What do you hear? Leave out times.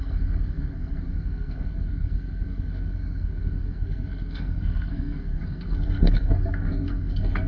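Steady low engine rumble from heavy equipment.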